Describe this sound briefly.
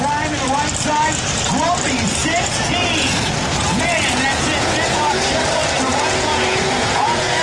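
Nostalgia pro stock drag cars' V8 engines running loud and steady through their burnouts, with tyre smoke pouring off the spinning rear wheels. A public-address announcer's voice carries over the engine noise.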